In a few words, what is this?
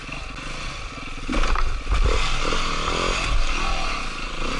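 dirt bike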